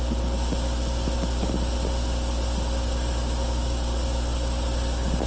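Steady low electrical hum with a few faint taps. No pump is heard: the submersible pond pump that has just been switched on stays off, because its GFCI outlet was left tripped.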